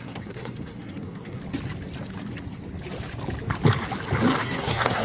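Water lapping and splashing around small wooden fishing boats, a noisy wash with small knocks that gets louder about three and a half seconds in.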